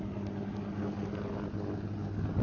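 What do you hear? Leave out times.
UH-1Y Venom helicopter's four-blade main rotor and twin GE T700 turboshaft engines running as it comes in low and sets down.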